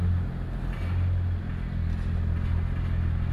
Engineering Noise, Zoom H4n+ Rode NT4
New Taipei City, Taiwan, June 2012